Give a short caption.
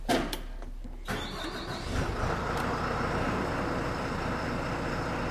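Two sharp knocks.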